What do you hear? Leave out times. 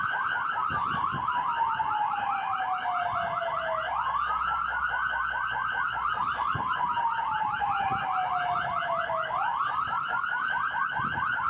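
Fire engine siren heard from inside the cab while responding.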